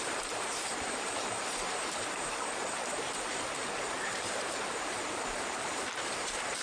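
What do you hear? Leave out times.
Stream water running steadily, an even rush.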